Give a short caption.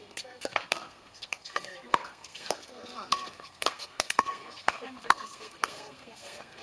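Pickleball paddles striking a hard plastic ball.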